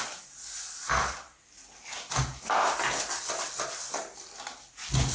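Paint roller being worked over a ceiling, a soft swishing broken by three short knocks and bumps from handling the roller and tools.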